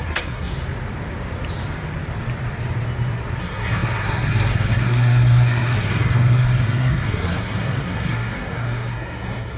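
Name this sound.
traffic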